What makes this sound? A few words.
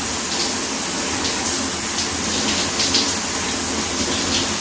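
water tap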